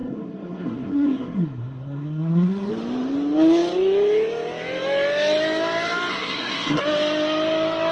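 Car engine revving up and down twice, then accelerating hard in one long rising pitch. About six and a half seconds in there is a short crack and the pitch drops a step at a gear change, then it keeps climbing.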